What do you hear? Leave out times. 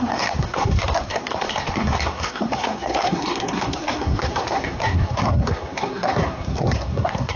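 Horse hooves clip-clopping: a run of uneven, sharp knocks.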